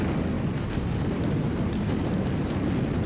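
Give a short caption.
Steady rumbling rush of a dog sled moving over a snow-packed track, pulled at a run by a team of Hungarian greyhounds.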